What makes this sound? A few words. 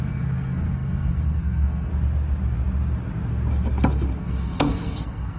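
rumble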